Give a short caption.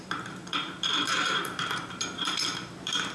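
Irregular metal clinks, clicks and scraping from a Posi Lock mechanical puller worked by hand, as its steel jaws are tightened down onto a part on a shaft.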